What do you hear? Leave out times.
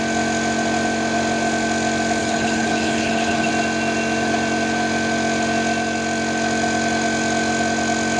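Air compressor running steadily with a constant multi-tone hum, feeding a paint spray gun whose air hisses as it sprays.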